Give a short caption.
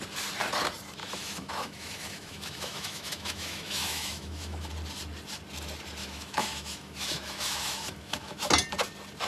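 A cloth or paper towel rubbing and wiping over a small wooden workpiece to clear off dust.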